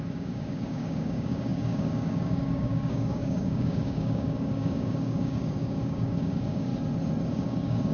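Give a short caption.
Fuel-fired pit furnace melting bronze in a crucible, running with a loud steady roar from its burner and blower.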